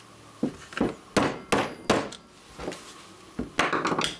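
A metal pin being tapped into the polymer frame of a Smith & Wesson M&P 10mm pistol with a punch, about six sharp taps in quick succession. A quick cluster of knocks follows near the end as the pin seats and the tools are handled.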